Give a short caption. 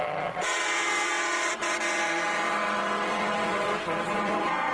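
Truck air horns blowing long, sustained chords over passing truck engines.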